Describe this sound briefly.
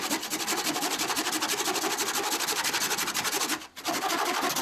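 Suizan folding ryoba Japanese pull saw crosscutting a block of tuart, a very hard hardwood. A few short starting strokes lead into a fast, even rhythm of cutting strokes.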